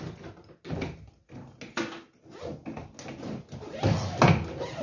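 Hard ABS plastic suitcase being handled and laid down on its side: a series of hollow knocks and clatter from the shell, with the loudest thump about four seconds in.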